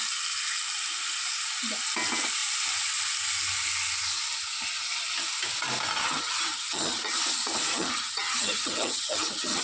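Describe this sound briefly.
Tomatoes, grated carrot and onion sizzling in hot oil in a metal pot while a wooden spoon stirs and scrapes through them.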